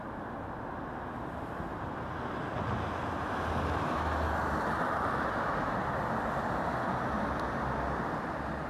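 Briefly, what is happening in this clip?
Road traffic noise.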